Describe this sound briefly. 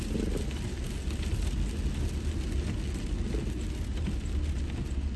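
Car cabin noise while driving in the rain: a steady low rumble of engine and tyres on the wet road, with a few faint clicks.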